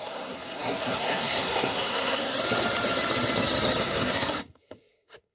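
Cordless drill boring a hole through a chair seat: the motor speeds up with a rising whine over the first second, runs steadily under load, and stops suddenly after about four and a half seconds.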